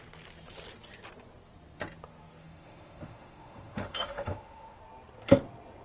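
Heat press being handled and pulled shut, with light creaks and clicks from its mechanism and a sharp clunk about five and a half seconds in as it closes.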